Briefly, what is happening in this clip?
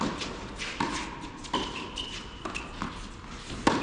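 Tennis serve and rally in an indoor tennis hall.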